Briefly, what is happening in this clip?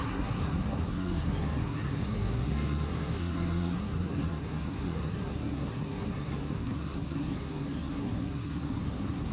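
Steady mechanical hum with a few fixed low tones, running evenly.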